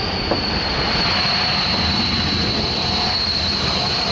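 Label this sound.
turboprop airliner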